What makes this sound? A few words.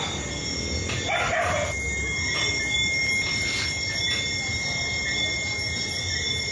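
rooster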